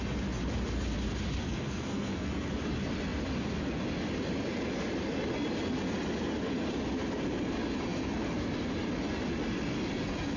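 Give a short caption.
Freight cars of a Union Pacific mixed freight train rolling past on the rails.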